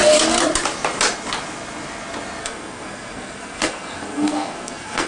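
Plastic keys of a McDonald's toy cash register clicking as a child presses them: a few sharp clicks spaced a second or more apart, the loudest about a second in.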